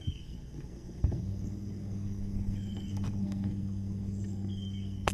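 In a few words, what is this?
trolling motor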